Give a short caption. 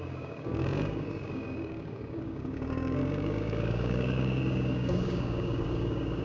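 Motorbike engine running while riding along a road.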